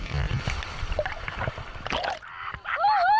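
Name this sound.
water splash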